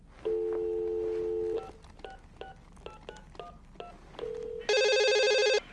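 Telephone call being placed: a steady dial tone for about a second, then a quick run of touch-tone keypad beeps dialing a number, then a phone ringing loudly for about a second near the end.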